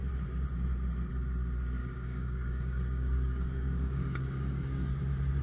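Motorcycle engine running steadily at low road speed, its pitch holding nearly constant.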